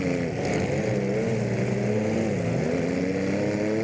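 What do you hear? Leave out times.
Compact demolition derby car's engine running through short open exhaust stacks, revving up and falling back again and again as the car is driven around the arena.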